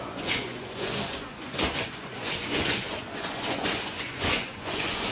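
Scattered short rustles and light knocks, about seven in five seconds, from a plastic scoop and bowl and the plastic sheeting as liquid dye is ladled onto tied fabric; the two loudest knocks come about two seconds in and near the end.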